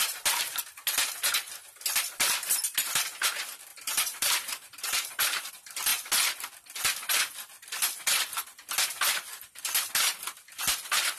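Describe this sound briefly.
Wooden hand loom weaving at a steady pace: the shuttle clacks across in its box and the batten beats each weft thread in. The result is a continuous, even rhythm of sharp wooden knocks.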